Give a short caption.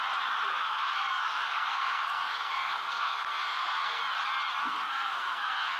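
A flock of wild geese calling in flight: a dense, unbroken chorus of many overlapping honks.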